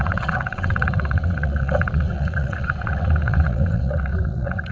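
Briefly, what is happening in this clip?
Spinning reel being cranked.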